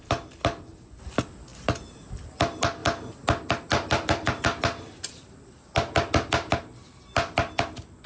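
Meat cleaver chopping smoked chicken on a cutting board: sharp knocks of the blade hitting the board in quick runs of about four a second. There is a short pause a little past the middle.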